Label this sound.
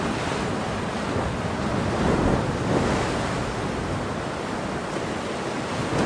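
ocean waves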